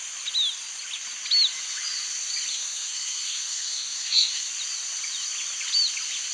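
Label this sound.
munia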